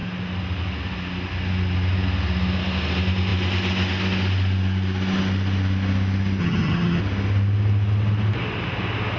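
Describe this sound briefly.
A convoy of Indian Army Shaktiman and Ashok Leyland diesel trucks passing close by, their engines running with a steady low drone that shifts in pitch several times, heard from inside a car.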